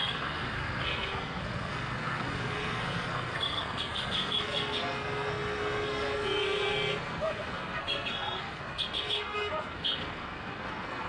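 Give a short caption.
Busy street traffic: bus and other vehicle engines running, with horns sounding.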